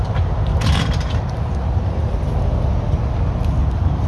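Uneven low outdoor rumble, like wind on the microphone and passing traffic, with a brief rustle about a second in.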